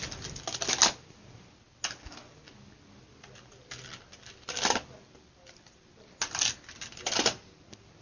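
Plastic magnetic building tiles clicking and clattering as they are handled and snapped together: a run of clicks at first, then scattered clacks with quiet gaps between.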